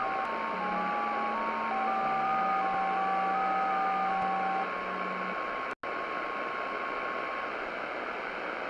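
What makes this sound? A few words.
shortwave radio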